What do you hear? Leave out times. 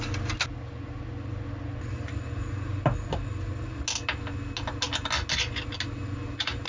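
Metal tools and engine parts clinking, clanking and scraping as a jet-ski engine is reassembled by hand, over a steady low hum.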